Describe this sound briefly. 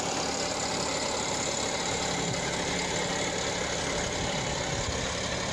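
John Deere 5075E tractor's CRDi diesel engine running steadily under load while pulling a three-furrow mouldboard plough through dry soil, with a few sharp knocks. It grows gradually fainter as the tractor moves away.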